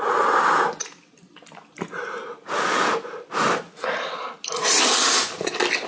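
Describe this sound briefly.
A man slurping spicy instant ramen noodles: about half a dozen long, loud slurps, with short wet mouth and chewing noises in between.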